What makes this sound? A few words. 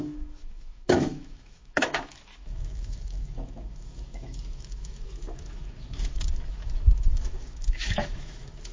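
sheep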